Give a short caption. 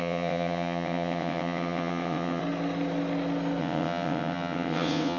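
Ross HSM-400DL inline high shear mixer's 1 HP electric motor running on a variable frequency drive.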